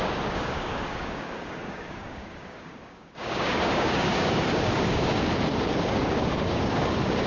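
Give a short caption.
Waves breaking and washing over a rocky, kelp-covered shore, with wind buffeting the microphone.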